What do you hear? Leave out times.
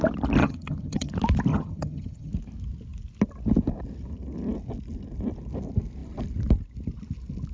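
Muffled underwater sound heard through a phone's waterproof case while snorkeling: low rumbling water movement with irregular knocks and thumps against the case.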